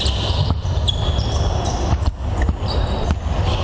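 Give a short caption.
Several basketballs bouncing on a wooden court in a large echoing sports hall, a steady scatter of sharp thuds over a low background rumble.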